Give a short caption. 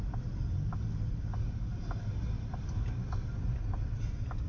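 Road noise inside a moving car's cabin: a steady low rumble of tyres and engine at cruising speed.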